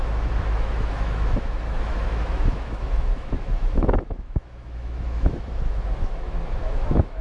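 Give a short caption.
Car cabin noise while towing a caravan: a steady low rumble from the engine and tyres, with occasional sharp knocks and clicks as the car rolls over the road.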